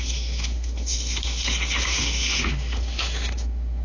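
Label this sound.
book pages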